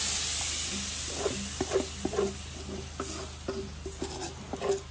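Food sizzling in a hot pan, loudest over the first second or so, then quieter under a run of short scrapes and knocks of a utensil against the pan as it is stirred.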